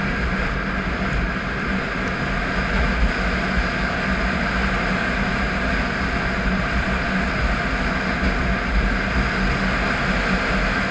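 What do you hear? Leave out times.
Triumph Tiger 955i's inline three-cylinder engine running at a steady cruise, with wind buffeting the microphone as a constant low rumble.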